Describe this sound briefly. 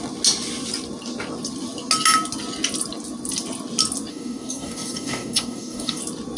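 A person eating rice and chewing, with scattered sharp mouth clicks now and then over a steady low hum.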